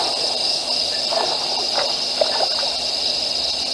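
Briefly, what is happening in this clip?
Steady night chorus of insects, a continuous high trill.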